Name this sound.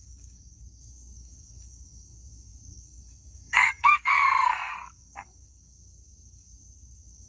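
rooster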